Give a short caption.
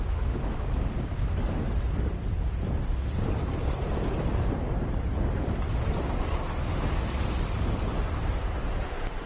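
Wind buffeting an action camera's microphone over surf washing against sea rocks, one steady rush of noise.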